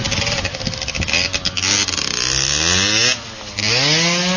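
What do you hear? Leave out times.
Motorcycle engine revved hard over and over during stunt riding, its pitch climbing and dropping with each throttle blip.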